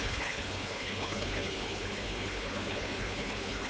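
Electric air blower feeding a coal-fired furnace, running steadily with an even rushing noise and a low mains hum.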